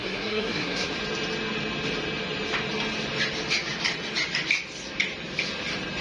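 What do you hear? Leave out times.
Long PVC conduit pipes clattering, tapping and rubbing against one another and a metal rack as they are handled, in many quick irregular clicks over a steady factory machine hum.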